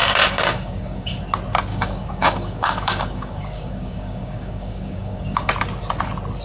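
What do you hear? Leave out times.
AA batteries being pushed into the spring contacts of a plastic toy truck's battery compartment, with hard plastic handling: sharp clicks and short rattling clusters.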